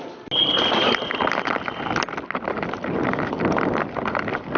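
Irregular sharp clicks and pops of airsoft guns firing around the field, with a steady high tone for a second and a half near the start.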